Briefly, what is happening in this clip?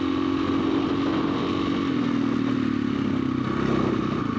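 Dirt bike engine running on a trail ride. The revs dip several times and climb again as the throttle is rolled off and back on.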